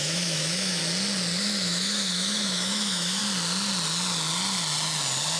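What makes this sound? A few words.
tractor engine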